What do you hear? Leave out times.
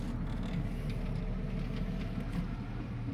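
Heavy-haulage truck rig running steadily, heard from inside a cab: a low engine and road drone with faint scattered clicks and rattles.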